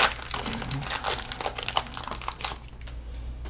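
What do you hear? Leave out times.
Foil wrapper of a Magic.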